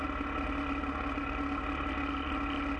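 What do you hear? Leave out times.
Harley-Davidson 45 cubic-inch flathead V-twin idling steadily, heard close up from a camera mounted on the motorcycle.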